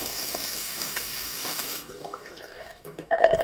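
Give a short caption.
A few light clicks and knocks.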